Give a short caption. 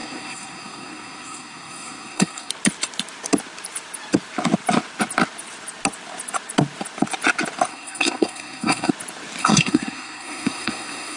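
Hand tool chopping.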